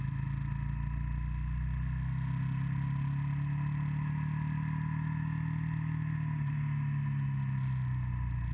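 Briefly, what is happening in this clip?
Motorcycle engine running steadily on the move.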